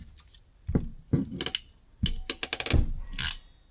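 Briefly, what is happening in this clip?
Hand crimping tool and wire stripper working on small wires and ring terminals: irregular sharp clicks and snaps, some in quick runs, as the terminals are stripped and crimped on.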